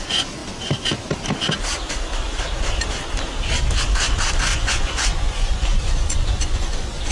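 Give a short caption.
Knife blade scraping and scratching grooves into a dried clay wall.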